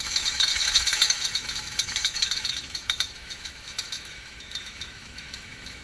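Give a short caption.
1961 Hall T-bar ski lift running with a steady, rapid mechanical ticking and rattle.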